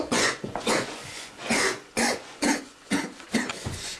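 A teenage boy acting out a stabbing victim's death throes: about nine short, harsh coughs and choking gasps in an uneven series.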